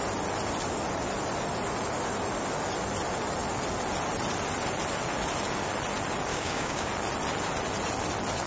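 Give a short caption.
Industrial pass-through spray washer for screws and bolts running.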